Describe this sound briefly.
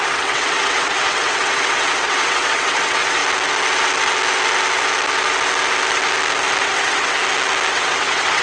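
RC plane's motor and propeller running at a constant cruise setting, heard as a steady drone over a dense hiss.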